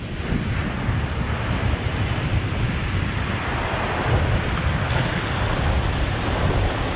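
Wind buffeting the microphone over a steady hiss of water and surf on a shallow reef flat; the hiss grows louder about halfway through.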